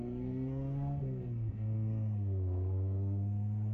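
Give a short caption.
Honda Accord's swapped-in F20B four-cylinder pulling under acceleration, heard from inside the cabin.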